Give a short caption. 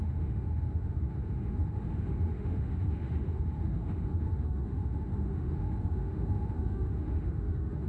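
Cabin noise of a Boeing 787 Dreamliner at takeoff power, its Rolls-Royce Trent 1000 engines and the airflow making a loud, steady low rumble through the takeoff roll and initial climb. A thin steady tone sits above the rumble.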